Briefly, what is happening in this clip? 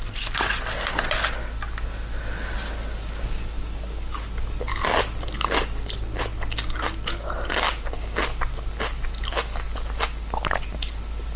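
Chewing and biting of someone eating dolmas (stuffed grape leaves) and salad, with crisp crunches and irregular clicks throughout.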